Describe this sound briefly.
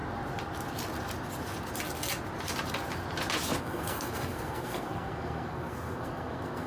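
Crinkling and rustling of brown kraft packing paper and cardboard as a shipping box is unpacked by hand.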